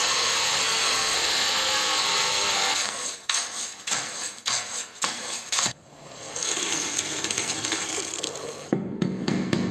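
An angle grinder with a diamond blade cutting through a floor tile, a loud steady cut that stops about three seconds in. Then come irregular knocks and scraping, and in the last three seconds a rubber mallet taps a laid floor tile down into its mortar bed, several quick taps over a low hum.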